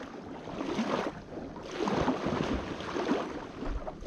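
Lake water splashing and sloshing around a person wading in, coming in uneven surges.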